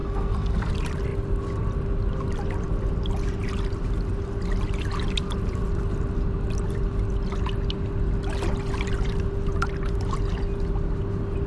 Plänterwald, Berlin, Germany - frog, november
river Spree with free overflowing waves, pale green frog jumps in front of my eyes, flops itself into square hole in concrete surface, after few moments she is out again, sitting, focusing on descended colorful microphone bubbles, after that she's gone ... crows, cement factory
8 November 2015, ~16:00